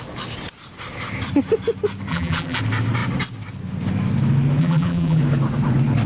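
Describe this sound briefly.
A dog panting quickly.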